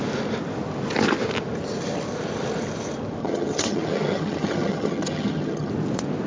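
Light hand-work noise at the motorcycle's sidecar fittings: a few sharp clicks of metal being handled, the loudest about a second in, with faint rustling and scraping between.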